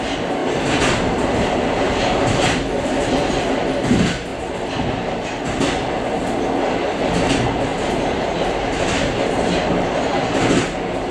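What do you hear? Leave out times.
Suburban train running along the line, heard from inside its vestibule: a steady loud rumble of wheels and carriage.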